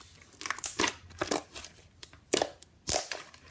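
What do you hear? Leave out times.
Mocha frappe slime being stretched, folded and pressed by hand, making wet pops and clicks in two flurries.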